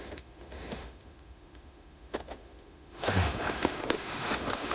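Footsteps on the forest floor's dry needles and twigs, with rustling and small sharp snaps, starting about three seconds in after a quiet stretch.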